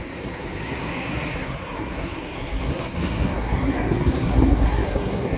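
Wind buffeting the microphone outdoors: a rumbling rush that grows stronger about halfway through.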